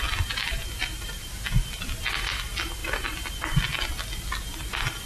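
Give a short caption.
Vinyl record surface noise in the silent groove between tracks: scattered clicks and pops over a faint hiss.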